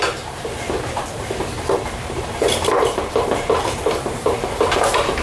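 A crow knocking and pecking with its beak at a small toy on wooden pallet boards: an irregular clatter of light knocks, thickest about three seconds in and again near five seconds.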